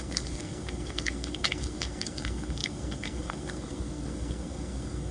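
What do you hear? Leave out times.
Tabby cat chewing chunks of raw beef.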